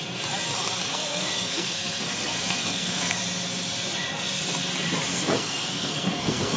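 Effect water jets spraying with a steady hiss, water splashing down.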